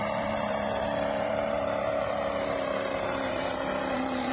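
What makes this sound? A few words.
pickup truck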